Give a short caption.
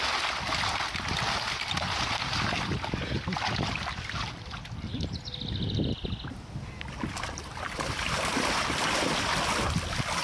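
Dog pawing and splashing water in a plastic kiddie pool.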